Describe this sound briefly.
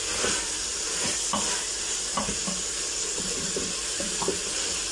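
Minced meat and potatoes sizzling steadily as they are fried in an open pressure cooker at the bhunai (dry-frying) stage.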